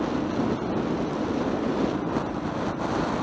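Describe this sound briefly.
Riding noise from a Yamaha XT600E single-cylinder trail bike on the move: a steady mix of engine and wind noise on the camera's microphone.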